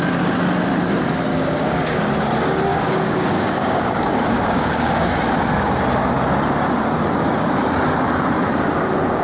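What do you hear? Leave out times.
Electric train passing over the level crossing.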